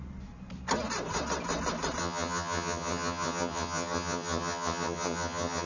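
VW Gol CHT 1.6 four-cylinder engine being cranked by the starter: a sharp click about a second in as the starter engages, then an even, rhythmic cranking that never catches. The engine is not getting fuel, which the owners put down to a failing fuel pump.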